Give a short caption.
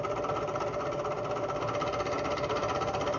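Milling machine taking a light carbide cut with a Criterion adjustable fly cutter across the top of a hardened cast-iron exhaust manifold.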